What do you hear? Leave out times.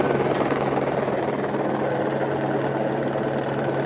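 Helicopter hovering low overhead.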